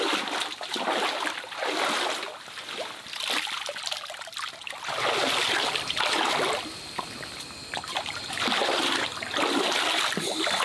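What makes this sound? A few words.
water splashing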